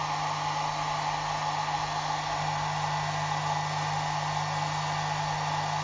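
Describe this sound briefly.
Compact handheld hair dryer running.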